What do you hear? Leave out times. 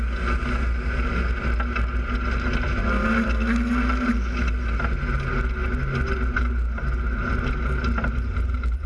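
Polaris RZR side-by-side's engine running under way, revving up and easing off several times, over a heavy steady low rumble.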